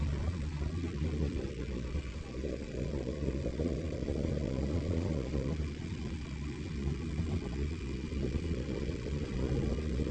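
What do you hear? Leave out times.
Wind rumbling on the microphone of a moving vehicle travelling along the road, a low noise that swells and eases, with the vehicle's running and road noise underneath.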